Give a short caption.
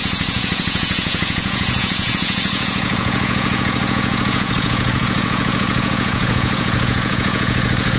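Engine-driven sawmill circular saw running steadily while its large blade rips coconut-palm timber.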